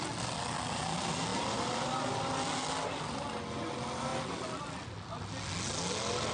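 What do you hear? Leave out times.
Engines of several full-size demolition derby cars running and revving, their pitch rising and falling again and again over a steady loud din.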